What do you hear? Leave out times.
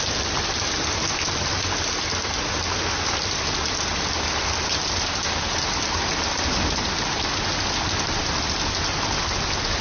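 Heavy rain pouring down and splashing on pavement and grass: a steady hiss with many fine drop strikes.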